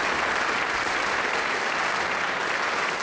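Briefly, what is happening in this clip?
Large audience applauding.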